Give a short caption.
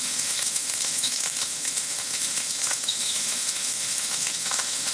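Marinated, cornflour-coated chicken slices shallow-frying in hot oil in a wok, a steady crackling sizzle.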